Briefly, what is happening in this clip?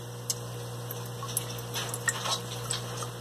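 Steady low electrical hum of a small water-filter pump in a terrarium's water, with scattered faint ticks and drips of water.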